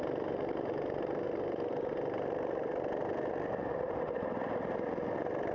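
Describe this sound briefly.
Racing kart engine running hard.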